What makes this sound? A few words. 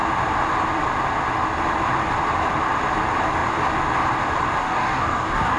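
motorcycle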